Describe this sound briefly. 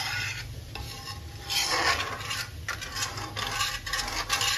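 A metal spatula scrapes and stirs through cream boiling in a large kadhai as the cream cooks down into desi ghee, with a bubbling sizzle underneath.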